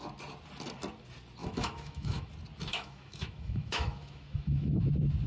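Knife sawing through the tough skin and cartilage of a nurse shark's tail: scraping strokes with several sharp clicks. About four and a half seconds in, louder low rumbling thuds take over.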